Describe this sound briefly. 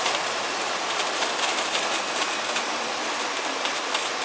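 Alexander Dennis Enviro500 double-decker bus running, heard from inside the cabin: the Cummins ISL8.9e straight-six diesel and Voith DIWA automatic gearbox give a steady drone. Interior fittings make a fast, continuous rattling and clicking over it.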